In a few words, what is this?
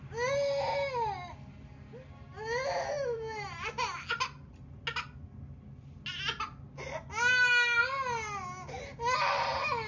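toddler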